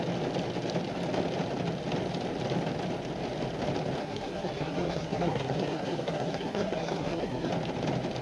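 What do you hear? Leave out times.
Steady rain falling on an umbrella: a dense, even patter of drops that keeps up without a break.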